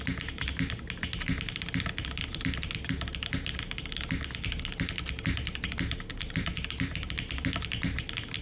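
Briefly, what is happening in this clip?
Fast, continuous typing on a custom TKL mechanical keyboard with a polypropylene plate, lubed and filmed Cherry Hyperglide Black linear switches and GMK keycaps.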